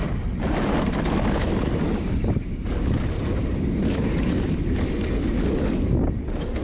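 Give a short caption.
Wind buffeting the microphone of a camera on a mountain bike riding fast down a dirt trail, with the tyres rolling over dirt and frequent knocks and rattles from the bike over bumps.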